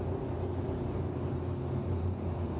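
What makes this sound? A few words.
spray booth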